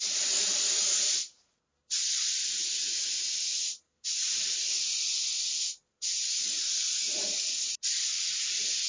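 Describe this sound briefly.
Gravity-feed spray gun on compressed air spraying car paint in repeated short passes.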